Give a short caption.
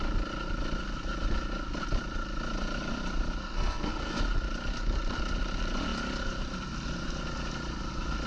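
Kawasaki KX450 four-stroke dirt bike engine running under load while climbing a rocky trail, its pitch rising and falling with the throttle, with wind rumble on the helmet microphone.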